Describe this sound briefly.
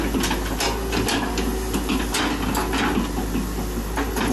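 Hitachi EX120 hydraulic excavator working: its diesel engine runs steadily under load while the bucket digs and spreads soil.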